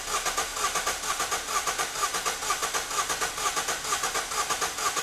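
Four-cylinder car engine cranking over on its starter motor in a steady, pulsing rhythm. The No. 4 spark plug has been removed, so one cylinder has no compression.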